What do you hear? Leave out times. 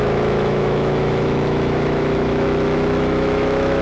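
Race car's engine running hard at speed on a lap of an oval, recorded on board and very loud. Its pitch slowly climbs and drops back a few times.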